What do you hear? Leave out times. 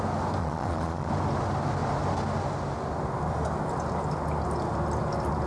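Steady fizzing and bubbling of liquid from an aluminium anodizing bath in sulphuric acid electrolyte under charger current, with a low hum underneath.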